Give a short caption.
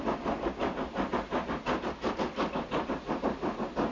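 Steam locomotive working hard up a 1 in 49 gradient, its chimney exhaust beating in a steady, rapid rhythm over a hiss of steam.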